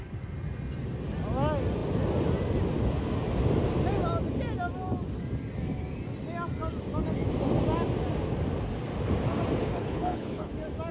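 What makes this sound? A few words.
roller coaster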